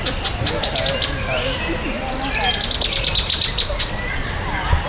The object that can be seen at this location is a sign (approx. 150cm height) depicting the number 42, designating the geographical north latitude at which it is placed. Birds are a variety of warblers, thrushes, red-winged blackbirds, etc. returning on their Spring migration.
Zoom H6 w/ MS stereo mic head.